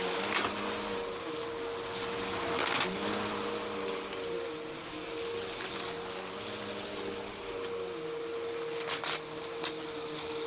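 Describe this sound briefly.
Bissell upright bagless vacuum running over shag carpet, a steady motor whine whose lower tones rise and fall as it is pushed back and forth.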